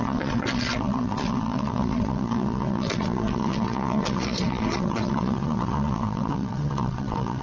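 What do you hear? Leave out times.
A deck of Wisdom of the Oracle cards being shuffled by hand: soft, scattered flicks and taps of the cards.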